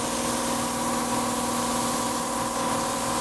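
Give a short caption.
Compressed-air paint spray gun hissing steadily as it sprays a car's hood.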